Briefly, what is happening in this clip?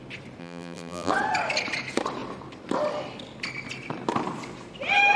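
A baseline tennis rally on a hard court.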